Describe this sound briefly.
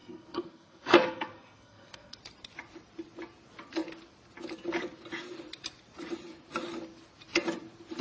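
Clutch drum of a Nissan RE4R01B automatic transmission being turned and lowered into the case, its teeth clicking and knocking irregularly against the clutch plates as they are brought into alignment.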